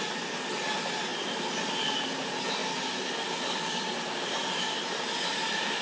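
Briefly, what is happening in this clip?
An East Coast InterCity 225 electric express passes at speed, loud and steady.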